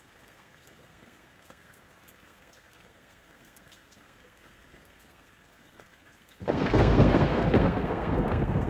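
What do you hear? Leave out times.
Steady rain falling.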